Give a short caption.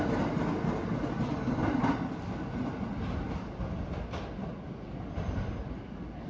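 New York City subway train rolling into the station and slowing to a stop.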